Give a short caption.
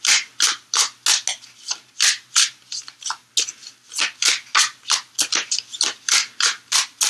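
A Green Witch Tarot deck being shuffled by hand.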